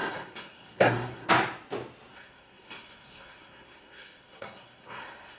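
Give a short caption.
Thick, stretchy body slime pouring out of a metal bucket onto a table and being gathered and lifted by hand: irregular wet squelches and splats.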